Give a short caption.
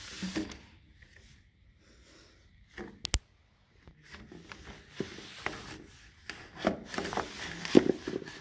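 Microfiber dust mitt rubbing along window blind slats: irregular swishing wipes, with the slats knocking and clacking against each other, and a single sharp click late on.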